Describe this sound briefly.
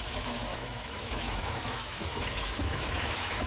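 Chicken and freshly added chopped tomatoes sizzling steadily in hot oil in a pot, with a few faint taps and scrapes of a spoon as the mixture is stirred.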